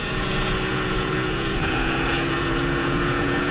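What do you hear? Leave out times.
Dirt bike engine heard from on board as it laps a dirt oval, its pitch climbing under throttle along the straights and dropping away as it backs off into the turns, several times over.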